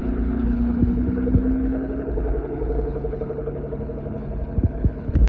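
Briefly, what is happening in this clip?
Nissan GT-R's twin-turbo V6 running at idle with a deep, throbbing exhaust note. It flares briefly in pitch just after the sound begins.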